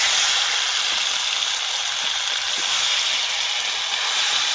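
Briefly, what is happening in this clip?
Marinated raw chicken sizzling loudly in hot oil in an aluminium karahi as it is tipped in by hand from a steel bowl: a steady, even frying hiss.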